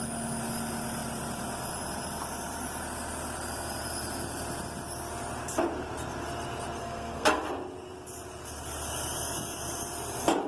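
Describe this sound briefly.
A Kubota SVL90-2 compact track loader's diesel engine running steadily under hydraulic load as the high-dump bucket is raised and tipped. Several sharp knocks mark the bucket and loader arms reaching the ends of their travel.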